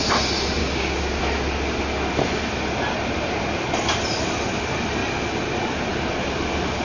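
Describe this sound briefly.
Cabin ride noise of a 2012 NABI 40-SFW transit bus under way, heard from the rear seats near its Cummins ISL9 diesel engine: a steady engine and road rumble with a thin steady whine.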